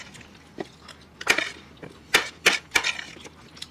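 Close-miked eating sounds: sharp clicks and smacks of spoon, fork and mouths, one about one and a half seconds in and three close together a second later.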